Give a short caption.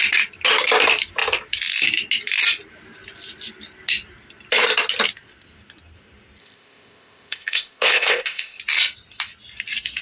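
Plastic toy play-food pieces handled, their velcro pads ripping apart and the hard plastic halves clacking together, in scattered short bursts separated by pauses.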